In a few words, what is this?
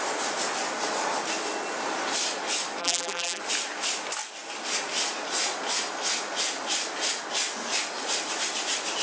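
scrub brush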